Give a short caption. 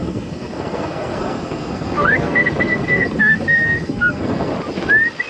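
Wind rushing over the camera microphone and mountain bike tyres rumbling over a dirt trail at speed.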